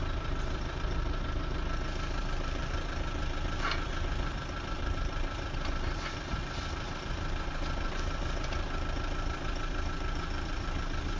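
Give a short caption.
A motor vehicle running, a steady low engine and road rumble.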